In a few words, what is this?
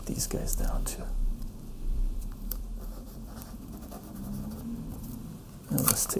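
adhesive tape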